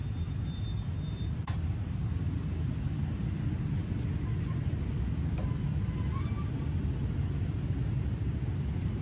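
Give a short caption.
Steady low rumble of road traffic.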